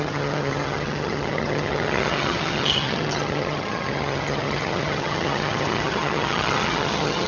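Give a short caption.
Motorcycle engine running steadily while riding, heard from the bike itself, under an even rush of road and wind noise.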